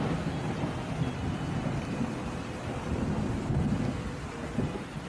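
Thunderstorm: a steady hiss of rain with low rumbles of thunder, swelling most strongly a little under four seconds in.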